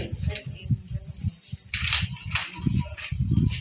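A steady high-pitched buzzing drone with irregular low rumbling wind on the microphone, and a few faint distant voices.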